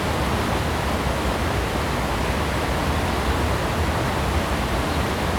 桃米溪, 桃米里 Nantou County - Weir
Weir, Flow sound
Zoom H2n MS+XY